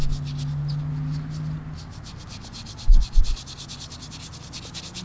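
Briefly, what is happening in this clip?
Fingers rubbing a corroded modern penny to clean off its date.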